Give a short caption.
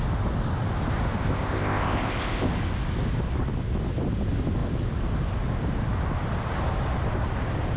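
Small waves breaking and washing up a sandy beach.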